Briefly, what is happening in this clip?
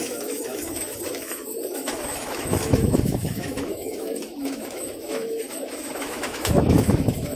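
A crowd of Banarsi fighter pigeons cooing together in a crowded loft.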